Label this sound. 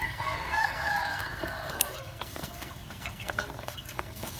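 duckling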